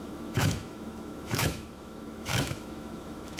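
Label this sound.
knife chopping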